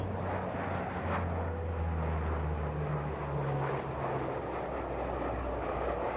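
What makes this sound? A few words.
turboprop aircraft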